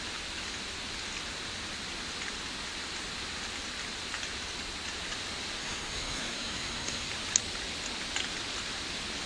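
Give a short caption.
Steady even hiss of outdoor ambience with a few scattered sharp ticks.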